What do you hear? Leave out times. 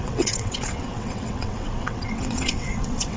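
Close-up sounds of a person eating with her fingers.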